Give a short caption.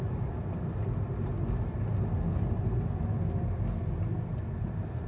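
Lada Vesta Cross driving along an asphalt road: steady low engine and tyre rumble.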